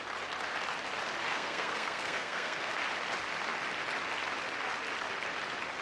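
Theatre audience applauding, a dense, steady clapping that holds at the same level throughout.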